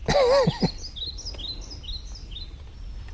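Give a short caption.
Songbirds singing, with short repeated high chirping phrases throughout.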